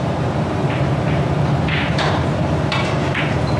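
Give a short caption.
Steady low hum of a quiet playing hall with a scattering of short, sharp clicks.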